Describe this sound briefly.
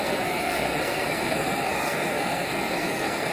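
Propane torch flame burning with a steady hiss, heating the cap of a homemade oxalic acid vaporizer to drive off the acid as vapor.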